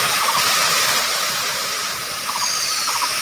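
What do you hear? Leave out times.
Rushing water from small waterfall cascades spilling over travertine ledges into pools.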